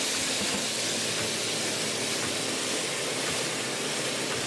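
Steady hiss of high-pressure water-jet nozzles cutting heads of celery on a conveyor.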